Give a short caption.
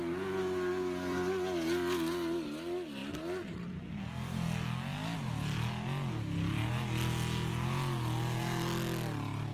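Engines of off-road desert race vehicles revving hard as several pass along a dirt course one after another, their pitch rising and falling with throttle and gear changes.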